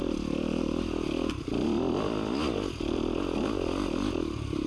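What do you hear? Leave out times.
Single-cylinder four-stroke engine of a 2018 Yamaha WR250F enduro bike, heard up close on the bike, running under constantly changing throttle on a slow forest trail.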